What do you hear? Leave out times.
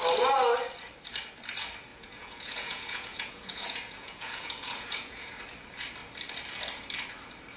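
Crinkling and crackling of a plastic fruit-strip wrapper as a toddler works at opening it: a long string of small, irregular clicks, heard through room speakers as a video plays.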